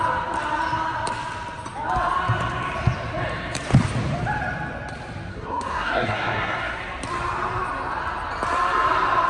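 Badminton rackets striking a shuttlecock about once a second, with rubber-soled shoes squeaking on the court floor and voices in the background, all echoing in a large sports hall.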